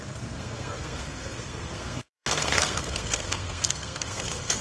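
Steady outdoor hiss, broken by a brief dropout a little over two seconds in. After it come irregular sharp crackles and rustles of dry fallen leaves as a baby macaque sits and moves in them.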